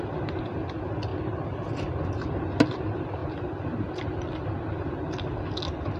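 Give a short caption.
Eating rice and chicken curry by hand from a steel plate: fingers mixing and scraping the food on the plate, and chewing.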